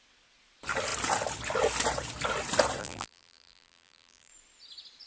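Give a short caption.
Small birds chirping on and off over the wet scraping and squelching of hands digging into a muddy bank hole.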